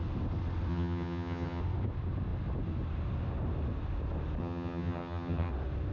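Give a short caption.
Motorcycle running on the move, its engine hum under heavy wind noise buffeting the microphone.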